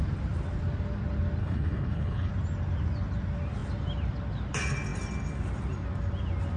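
Wind rumbling steadily on the microphone, with one sharp click and a brief metallic ring about two-thirds of the way through, as a disc golf disc is thrown. Faint bird chirps are heard now and then.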